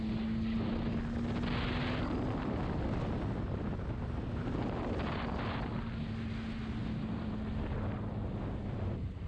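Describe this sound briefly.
Motorcycle engine running at road speed.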